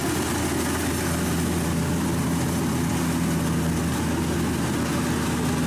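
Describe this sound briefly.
Kubota DC-70 combine harvester's diesel engine and threshing machinery running steadily under load while harvesting rice, a constant even drone.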